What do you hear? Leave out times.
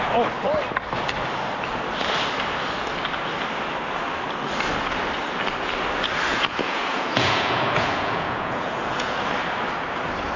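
Ice hockey play heard close up from a helmet-mounted camera: skate blades scraping and carving the ice in strides, with sharp clicks of sticks and puck, occasional thuds and players' indistinct shouts.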